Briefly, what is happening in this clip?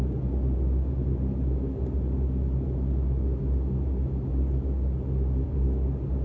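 Airliner cabin noise during the landing roll just after touchdown: a loud, steady low rumble heard from inside the cabin.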